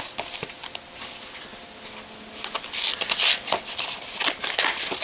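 A mail package being torn open by hand: a few faint clicks, then from about halfway a run of sharp tearing and crinkling of the packaging.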